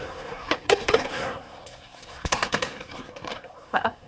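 Aluminium flexible ducting and heater vent parts being handled and fitted: crinkling, knocks and clicks, with one sharp click midway. A short pitched vocal sound comes at the very start.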